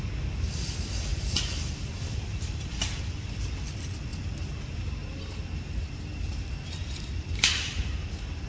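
Outdoor ambience: a steady low rumble with four short, sharp crackles, the loudest about seven and a half seconds in.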